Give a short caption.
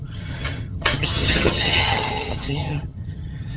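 A man breathing hard from exertion between bench-press reps.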